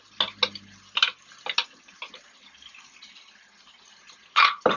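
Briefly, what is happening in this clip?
Thick tomato purée dropping from a plastic blender cup into a wok, with a spoon tapping and scraping inside the cup.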